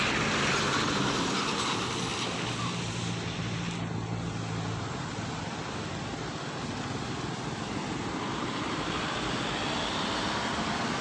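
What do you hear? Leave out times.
Parked coach's diesel engine idling steadily with a low hum.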